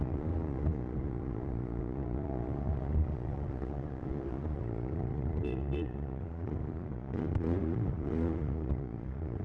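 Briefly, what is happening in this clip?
Royal Enfield Interceptor 650's parallel-twin engine and exhaust under way, the pitch rising and falling several times as the rider opens and closes the throttle, with wind rushing on the microphone.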